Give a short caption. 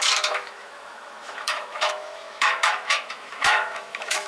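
Ratchet socket wrench clicking in repeated bursts of rapid ticks with short pauses between them, as bolts are turned through a drum mower's steel disc.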